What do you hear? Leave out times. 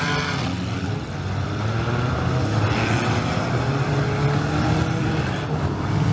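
Several gutted compact demolition-derby cars' engines running hard and revving up and down as they ram and push each other.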